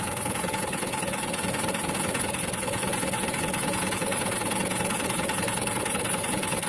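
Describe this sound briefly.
Live-steam engine of a 1:5 scale model steam lorry running steadily under way, a continuous fast, even beat of exhaust and mechanical clatter.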